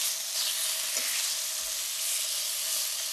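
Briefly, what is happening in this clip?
Chicken breasts frying in rapeseed oil in a stainless steel frying pan: a steady sizzle.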